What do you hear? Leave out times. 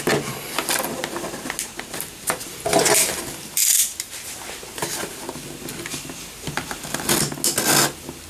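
Fingernails scratching and picking at the tape seal of a cardboard box, with irregular taps, scrapes and rustles of cardboard as the box is opened.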